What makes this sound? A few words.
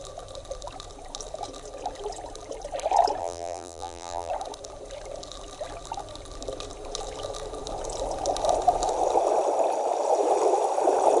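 water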